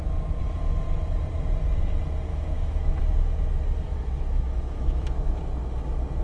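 Ferrari 308 GTB's mid-mounted V8 running steadily at speed, heard from inside the cabin under a heavy, even low rumble of road and wind noise.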